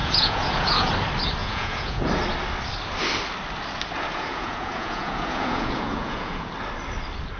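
Wind rushing over a bike-mounted camera's microphone, with tyre and road noise, as a road bike rolls along a tarmac road. A car goes by on the road.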